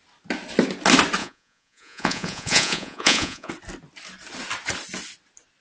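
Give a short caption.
Cardboard packaging handled by hand: irregular rustling, scraping and clicking in spells, with a few short silent gaps.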